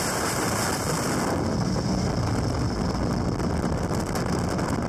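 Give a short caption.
Motorcycle riding at speed: the engine runs steadily under a heavy rush of wind over the microphone.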